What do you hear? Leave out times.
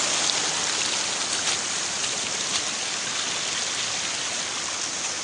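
Small stream running down a narrow earth channel.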